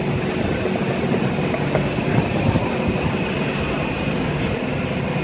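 Steady fan-like hum of running machinery with a faint high whine, and a single click about a third of half a second in.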